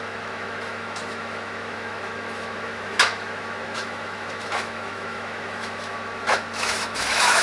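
A steady electrical hum, with one sharp click about a third of the way in, a few lighter knocks, and a short scraping rasp about three-quarters of the way through.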